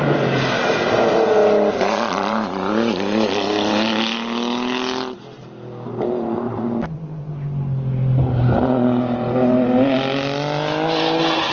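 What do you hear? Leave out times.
Nissan GT-R R35 race car's twin-turbo V6 at full throttle, its pitch climbing again and again through the gears and dropping back at each shift.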